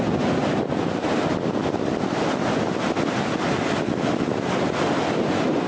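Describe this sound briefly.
Pacific surf breaking on a beach, heard through heavy wind buffeting on the microphone: a continuous rush of surf with irregular gusts.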